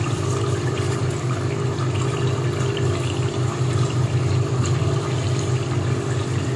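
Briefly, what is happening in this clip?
Rice turon rolls deep-frying in hot oil in a pot: a steady sizzle, with a low steady hum underneath.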